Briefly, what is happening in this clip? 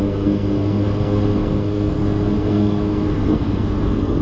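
Motorcycle engine running continuously at road speed, its pitch drifting slowly lower and higher, heard from on board the moving bike.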